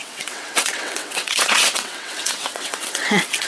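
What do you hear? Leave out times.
Blind-box packaging being handled: scattered sharp crackles.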